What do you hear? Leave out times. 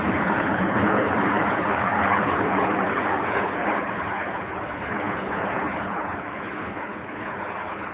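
Formation of Aermacchi MB-339 jet trainers passing overhead, their Viper turbojets giving a loud, rushing jet noise.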